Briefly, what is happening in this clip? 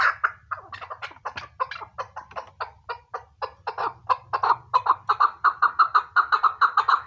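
Chukar partridge calling.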